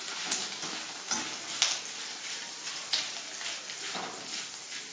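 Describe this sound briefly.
Cornflakes deep-frying in hot oil in a kadai: a steady sizzle that gradually dies down, while a metal slotted spoon stirs through them. Sharp scrapes and clinks of the spoon against the pan come throughout.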